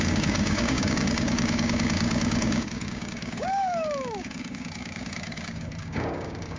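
Engine of a 1963 Chevy C10 pickup running after being coaxed to life with starting fluid, having sat for a while; the engine sound breaks off about two and a half seconds in. A man then gives a short 'ooh', rising then falling in pitch.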